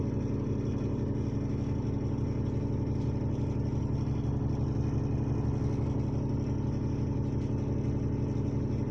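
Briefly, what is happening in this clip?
The engine of double-decker bus AL T102 running steadily, heard from inside the passenger saloon, on a bus with a turbo leak.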